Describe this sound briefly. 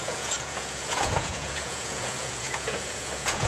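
Caterpillar excavator's diesel engine running steadily while its bucket tears through a wooden garage, with repeated crashes and crunches of breaking boards and debris.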